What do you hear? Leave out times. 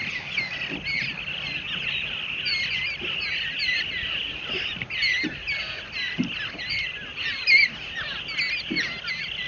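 A large flock of parrots calling at dusk: a dense chorus of many short, overlapping squawks.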